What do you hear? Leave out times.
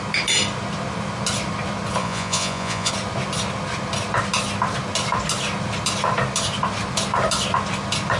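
Wooden pestle knocking and a spoon scraping in a clay Thai mortar as ingredients are pounded and mixed.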